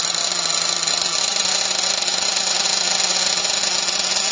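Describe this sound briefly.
RB TM 928 nitro engine in an RC truggy idling.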